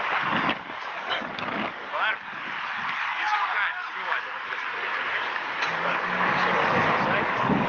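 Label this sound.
players shouting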